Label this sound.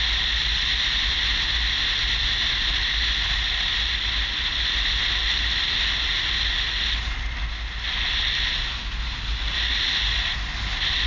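motorcycle wind noise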